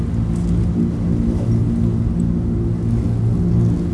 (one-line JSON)
{"title": "staten Island", "date": "2012-01-12 14:47:00", "description": "waves and ships engines, one mic in plastic pipe", "latitude": "40.61", "longitude": "-74.06", "altitude": "3", "timezone": "America/New_York"}